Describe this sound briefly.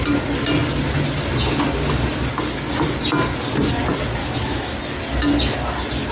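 Spatula stirring and tossing mung bean sprouts, cabbage and carrots in a non-stick wok over a soft sizzle.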